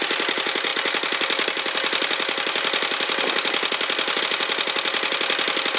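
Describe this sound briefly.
Petter A1 single-cylinder air-cooled stationary engine running steadily, with a rapid, even firing beat.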